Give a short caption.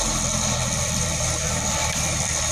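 Winch on the front of an off-road Jeep running steadily under load, reeling in its cable to drag a fallen fir tree off the road, with a steady mechanical whine.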